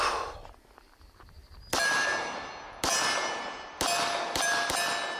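Walther PPK/S .380 pistol fired five times at steel targets, each shot followed by the ringing clang of the struck steel plate. The first shots come about a second apart, with the last three closer together near the end, and a brief rush of noise comes just after the start.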